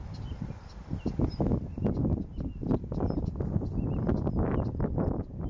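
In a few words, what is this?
wind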